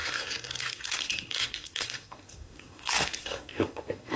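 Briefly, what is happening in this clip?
Crisp green lettuce leaves crinkling and crunching as they are bitten into.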